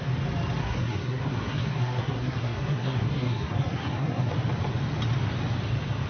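Steady rumble of street traffic, with the sizzle of battered durian rolls deep-frying in a wok of hot oil.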